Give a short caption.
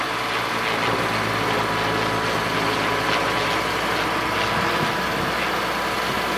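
Engine of a 2001 Ford F750 digger derrick truck running steadily at idle.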